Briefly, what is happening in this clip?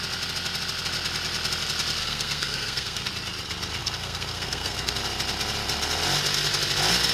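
Romet Komar moped's small two-stroke engine running steadily, just started after a month standing.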